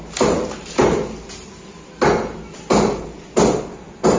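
Hammer blows on a concrete kitchen slab, chipping away the old surface: about six sharp strikes at uneven intervals, each with a short ringing decay.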